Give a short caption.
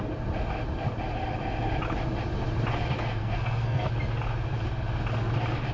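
Alpine coaster sled running along its steel tube rails: a steady low rolling rumble from the wheels on the track, with scattered clicks and rattles.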